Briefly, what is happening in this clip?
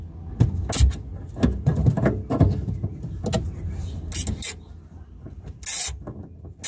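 Tongue-and-groove pliers tightening a threaded fitting nut on a water heater's check-valve line.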